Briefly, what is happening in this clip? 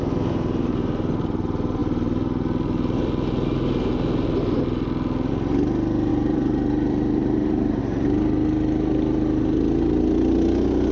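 Predator 212 single-cylinder four-stroke engine in a Craftsman GT5000 riding mower running under load while driving over a trail, its pitch rising and falling several times with the throttle.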